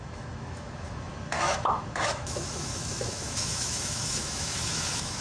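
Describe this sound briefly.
Minced meat and garlic sizzling in a frying pan.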